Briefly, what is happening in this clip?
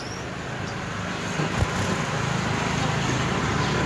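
A low hum under steady background noise, slowly growing louder.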